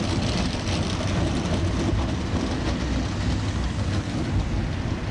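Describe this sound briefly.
Vintage tram car 4101 rolling past close by.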